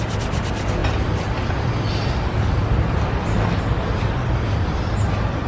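Wind buffeting the microphone: a steady rumbling noise with a hiss over it.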